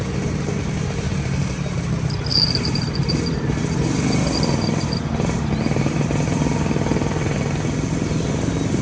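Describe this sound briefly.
Steady low hum of distant engines.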